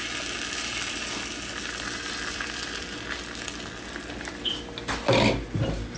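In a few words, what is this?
frying pan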